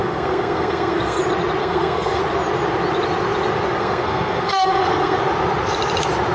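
Freight train of tank wagons running past with a steady rumble, and a single short, sharp blast of the locomotive's horn about two-thirds of the way through.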